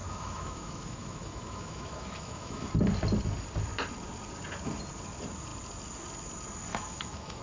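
Insects chirring steadily at a high pitch. About two and a half seconds in there is a thump followed by rustling, which is the loudest sound, and near the end there are two sharp clicks.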